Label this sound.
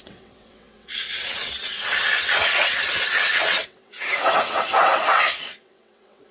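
air blow gun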